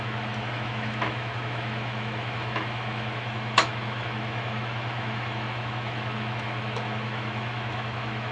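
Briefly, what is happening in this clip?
Pot of noodle soup simmering on the stove under a steady low hum and hiss.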